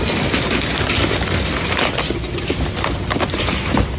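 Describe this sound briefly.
Paper and cardboard rustling and tapping as old papers and maps in a cardboard box are flipped through by hand, over faint background voices.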